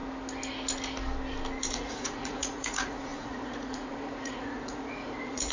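Scattered computer keyboard keystrokes and clicks: a quick cluster of them starting about half a second in, then a couple more near the end, over a faint steady hum.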